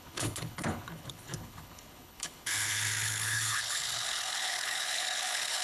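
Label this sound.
engine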